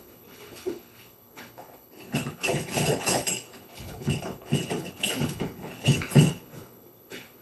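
Kitchen utensils and dishes knocking and clinking, a run of clatter starting about two seconds in, with the sharpest knock near the end, as boiled pig's feet are cleaned.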